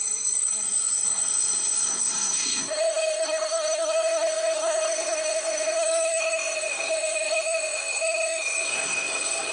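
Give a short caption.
Hwacheon Hi-TECH 230AL CNC turning center machining SM45C carbon steel, a steady cutting noise that changes abruptly with each new operation. Grooving comes first.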